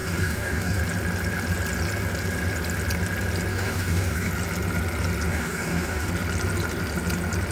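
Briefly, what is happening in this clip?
Fish pieces in spiced coating sizzling in hot oil in a frying pan.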